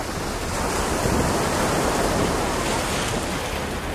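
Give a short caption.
Small surf washing up the sand and over low rocks at the shoreline: a steady hiss that swells and eases as the waves come in.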